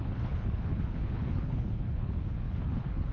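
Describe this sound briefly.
Ram Power Wagon pickup driving slowly over a dirt and gravel track: a steady low rumble of engine and tyres.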